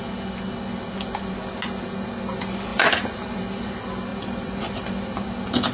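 Plastic housing of an Alcatel One Touch 918D mobile phone clicking as it is prised apart by hand, its snap clips giving. A few sharp clicks, the loudest about two and a half seconds in and a quick double click near the end.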